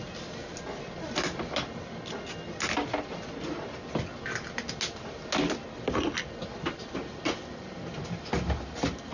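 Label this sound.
clicks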